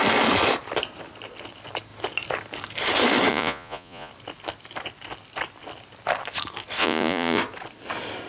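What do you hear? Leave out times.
Close-miked eating of jjajang ramen noodles.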